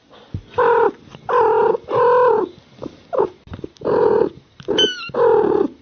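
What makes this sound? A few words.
cat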